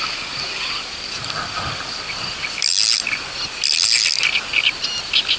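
Insects chirring in a steady high drone, with two short, louder high rasps about two and a half and three and a half seconds in.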